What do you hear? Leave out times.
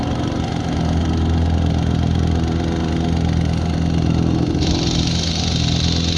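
Wacker vibratory plate compactor running steadily as it is walked over loose gravel, its engine and vibrating plate packing the gravel down.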